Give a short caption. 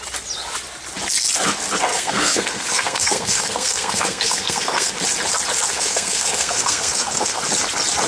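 Garden hose spray nozzle washing down an inflatable Lay-Z-Spa lid.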